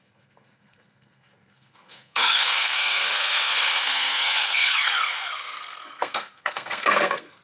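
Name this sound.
miter saw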